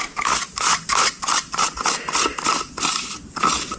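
Threaded lid of a 3D-printed plastic container being unscrewed by hand: the printed plastic threads rasp in quick short strokes, about five a second, with a louder knock near the end.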